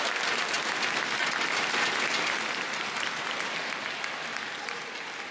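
Stadium audience applauding a won rally in a badminton match: many hands clapping, dying away over the last second or so.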